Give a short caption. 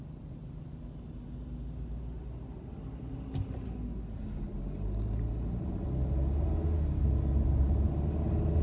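A car pulls away from a standstill.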